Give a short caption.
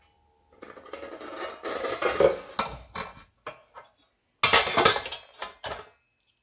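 Thin corrugated galvanized steel panels and edge strips of a raised garden bed kit being handled and fitted together: separate metallic clanks, rattles and rubbing scrapes with pauses between them.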